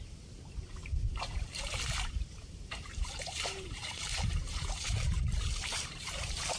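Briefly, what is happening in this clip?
Water splashing and trickling in irregular bursts as a fishing net is hauled in by hand through shallow, weed-choked floodwater.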